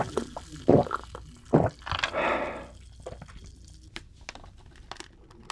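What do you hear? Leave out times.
Cooked king crab legs snapped and cracked apart by hand: sharp shell cracks and crunches with pauses between, the meat tearing as it is pulled out.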